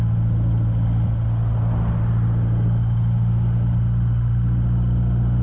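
MG Midget being driven at a steady pace, heard from the driver's seat: its engine hums at an even pitch under road and tyre noise.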